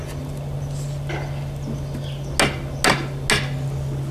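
Claw hammer striking a wooden batten: a faint tap, then three sharp blows about half a second apart in the second half.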